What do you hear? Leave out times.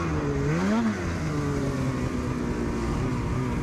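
Snowmobile engine running under throttle.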